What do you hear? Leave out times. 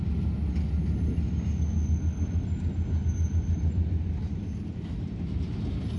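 Freight train with GE B40-8 diesel locomotives passing close by.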